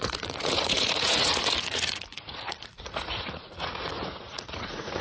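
Packaging crinkling and tearing as a parcel is pulled open, busiest in the first two seconds. It then drops to fainter rustling as the fabric travel bag is handled.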